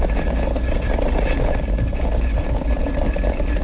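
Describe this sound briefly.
Steady wind rush and rumble on a handlebar-mounted action camera's microphone, with the rattle and tyre noise of a dog scooter rolling fast over a grassy dirt trail.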